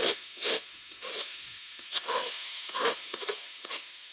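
A spatula scraping and stirring fish curry that has cooked down in a kadai, in short strokes about once or twice a second, with oil sizzling faintly underneath.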